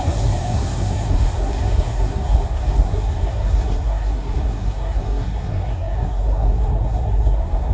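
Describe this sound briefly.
Two coupled WDM3D diesel-electric locomotives, with ALCO 251 engines, running together at low speed. A continuous heavy engine rumble, with the steel wheels rolling over the track.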